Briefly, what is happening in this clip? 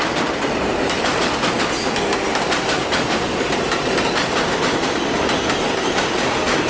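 New York City subway train rolling past.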